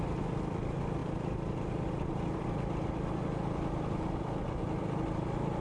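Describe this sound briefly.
Trailmaster Hurricane 200X mini bike's four-stroke engine running steadily while riding.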